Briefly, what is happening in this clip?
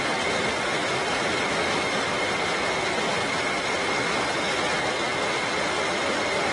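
Rotary bottle labelling machine running at production speed: a steady, dense mechanical din with a constant high-pitched whine.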